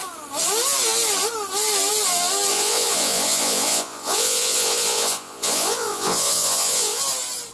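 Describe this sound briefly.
Small air-powered grinder with an abrasive disc grinding down welds on a steel car body panel, with a high hiss and a motor whine that wavers up and down as the disc bears on the metal.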